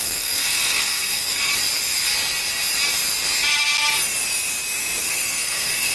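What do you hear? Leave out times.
Small bench belt sander running while a spring-steel knife blank is ground against the belt.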